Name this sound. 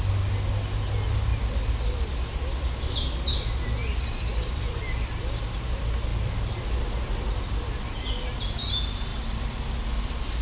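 bird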